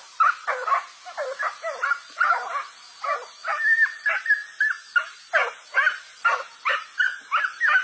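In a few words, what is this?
dog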